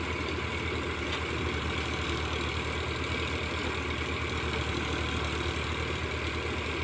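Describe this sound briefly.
Eicher tractor's diesel engine running steadily, driving a Vijay threshing machine through its power take-off; the thresher's drum adds an even, continuous noise over the engine as dry crop is fed in.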